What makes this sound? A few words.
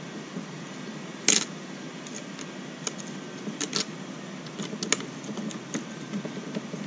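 screwdriver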